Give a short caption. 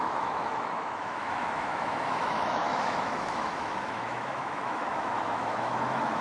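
Steady roar of heavy road traffic, lorries' tyres and engines passing continuously.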